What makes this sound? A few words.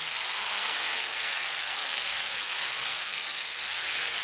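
truck engine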